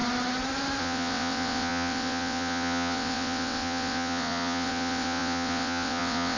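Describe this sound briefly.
GEPRC CineLog35 cinewhoop's four brushless motors spinning ducted propellers, heard close up through the onboard camera's microphone.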